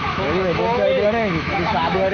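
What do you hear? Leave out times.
A công nông tractor's single-cylinder diesel engine running steadily with an even low throb as it drives a water pump, with people's voices calling over it.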